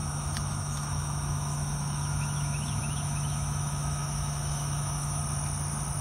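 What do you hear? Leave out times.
Outdoor ambience: a steady high-pitched insect drone over a low steady hum.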